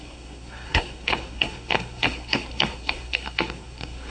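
Kitchen knife dicing tomato on a wooden cutting board: sharp taps of the blade hitting the board, about three a second, starting about a second in.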